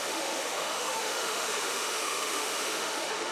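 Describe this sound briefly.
Professional salon hair dryer blowing steadily, a continuous even rushing noise, as hair is blow-dried.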